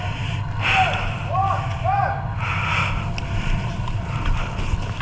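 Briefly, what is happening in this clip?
Steady rustle and handling noise from a camera worn by an airsoft player moving across grass.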